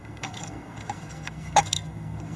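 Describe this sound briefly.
Hard plastic parts of an opened Li-ion charger case being handled.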